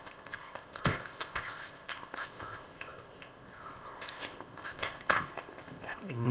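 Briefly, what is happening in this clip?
Close-miked biting and chewing of fried chicken wings: wet mouth clicks and small crunches with sharp ticks here and there.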